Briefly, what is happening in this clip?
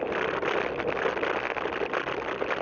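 Steady riding noise from a bicycle-mounted camera in city traffic: wind on the microphone and the hum of surrounding cars and tyres, swelling slightly late on.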